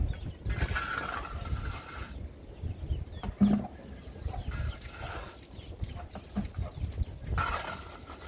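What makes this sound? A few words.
shovel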